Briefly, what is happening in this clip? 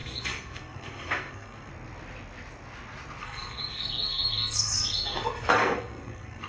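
Caged papa-capim seedeaters chirping.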